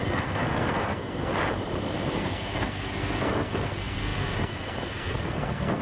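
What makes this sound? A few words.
scooter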